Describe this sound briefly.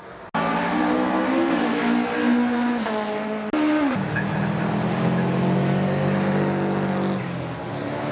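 Rally car engines at full throttle as several cars pass at speed one after another, the revs climbing and dropping through gear changes. The sound cuts abruptly between passes.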